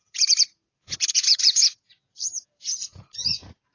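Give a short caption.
Olive-backed sunbird singing.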